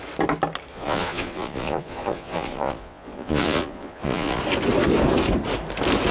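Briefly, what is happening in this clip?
Heavy canvas backpack rustling and crumpling as it is handled, with a cardboard box scraping and knocking against the fabric as it is pushed inside the bag.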